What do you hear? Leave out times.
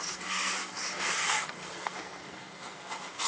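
Shop rag and compressed-air blow gun cleaning out the inside of an oil filter housing cap.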